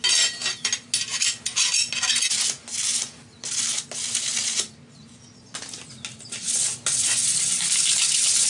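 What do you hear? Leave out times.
Hand file scraping along the cut edges of a steel Unistrut channel in repeated, irregular strokes, deburring the metal.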